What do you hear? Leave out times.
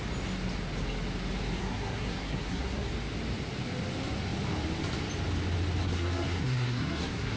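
Inside a city bus under way: a steady rumble of engine and road noise, with a whine that slowly rises and falls in pitch as the bus speeds up and slows.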